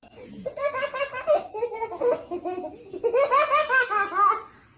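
A young child laughing hard in two long bouts of high-pitched giggles, the second louder, dying away near the end.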